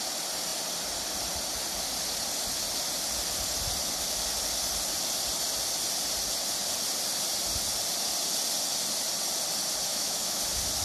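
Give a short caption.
Steady outdoor ambience: an even hiss with no distinct events.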